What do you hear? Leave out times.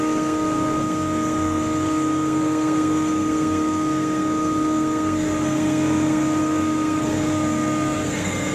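Trawler's deck machinery running steadily as the net drum winds the trawl net aboard.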